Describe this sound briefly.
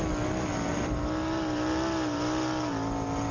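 Winged sprint car's 410 cubic-inch V8 heard onboard at racing speed, running hard with a steady high drone.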